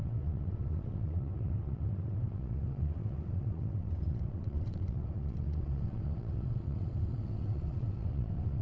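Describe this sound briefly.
City bus on the move, heard from inside the cabin: a steady low engine and road rumble.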